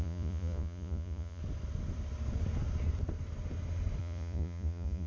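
Motorcycle riding at low city speed, a steady low rumble of engine and wind buffeting on the bike-mounted microphone.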